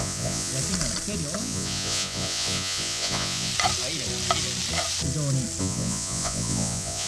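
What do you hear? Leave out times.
Flour-dusted thin-sliced pork searing in sesame oil in a nonstick frying pan, sizzling steadily, with a few sharp clicks of metal tongs against the pan and meat as the slices are turned. The sizzle shifts abruptly in strength several times.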